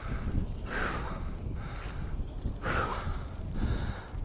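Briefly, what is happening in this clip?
A man gasping hard for breath close to the microphone.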